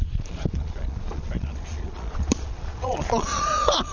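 Low wind rumble on the microphone, with a single sharp click about two and a half seconds in. Near the end a person's voice makes high, sliding sounds without words.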